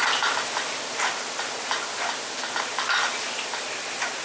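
Cats chewing food: faint, irregular crunchy clicks, the loudest about three seconds in.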